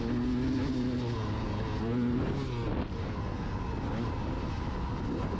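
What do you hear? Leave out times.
2016 KTM 200 EXC two-stroke trail bike engine running while riding, heard from on the bike, its pitch rising and falling with the throttle.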